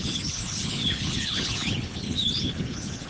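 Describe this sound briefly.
A huge flock of blackbirds calling all at once: a dense, unbroken chorus of squeaky chirps and whistles. Low rushing swells of noise come and go a few times underneath.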